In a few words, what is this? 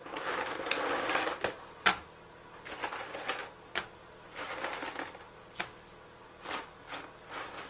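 scrap metal pieces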